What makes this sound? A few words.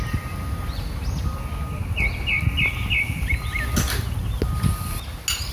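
bird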